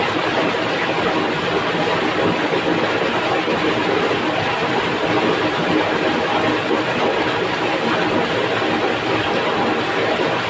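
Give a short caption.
Small rocky mountain stream rushing over rocks and through shallow rapids: a steady, unbroken rush of water.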